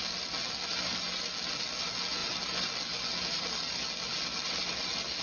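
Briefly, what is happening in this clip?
Lincoln Weld Pack 100 flux-core wire-feed welder pulling a bead along a bevelled butt joint in steel flat bar.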